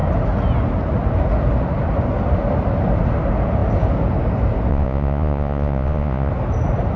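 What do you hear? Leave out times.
Steady drone of road traffic, with a faint hum running through it and no breaks or distinct events.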